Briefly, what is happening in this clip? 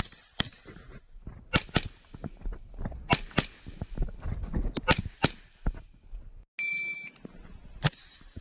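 Rapid gunfire from a Grand Power Stribog 9mm pistol-caliber carbine, shot after shot, mostly in quick double taps, with short pauses between strings.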